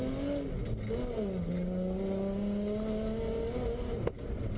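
BMW rally car engine under hard driving, heard from inside the cabin: the pitch rises, dips about one and a half seconds in, then holds steady. A single sharp knock a little past four seconds.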